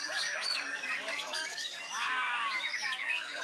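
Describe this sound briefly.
White-rumped shama singing without a break: a rapid, varied stream of whistles, trills and chattering notes.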